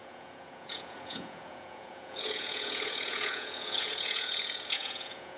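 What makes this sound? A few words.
wood lathe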